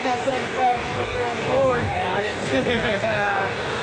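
People's voices talking over a steady background din at an indoor go-kart track.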